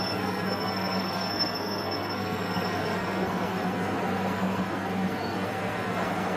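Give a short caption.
A roll-to-roll heat transfer printing machine running with a steady hum and mechanical rumble as its heated drum and rollers turn.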